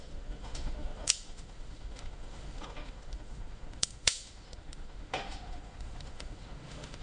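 Sticks of firewood being pushed into a wood-fired stove under a metal pot: several sharp knocks and clicks of wood against metal, one clink ringing briefly about five and a half seconds in, over a steady low rumble.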